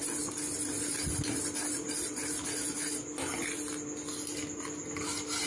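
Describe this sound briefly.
A steel spoon stirring thick custard in a stainless steel saucepan, scraping and rubbing on the pan's bottom and sides with several sharp knocks against the metal. The stirring keeps the thickening custard from sticking to the bottom. A steady hum runs underneath.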